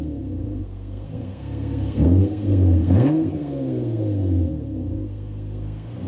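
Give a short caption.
Honda Accord V6 engine revved in place through its exhaust, blipped several times with quick sharp stabs and a couple of slower, longer rises, settling back toward idle between them.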